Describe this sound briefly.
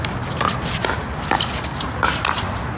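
Pickleball paddles hitting the plastic ball in a doubles rally.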